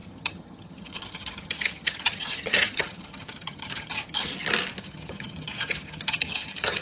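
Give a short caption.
A knife blade shaving thin slices off a hard, dried-out Palmolive bar soap.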